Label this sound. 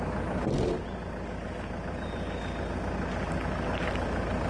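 car engine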